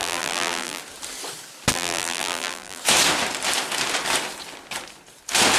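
A blunt machete hacking at plastic sheeting hung over a doorway: four sharp hits, each followed by the plastic crinkling and rustling.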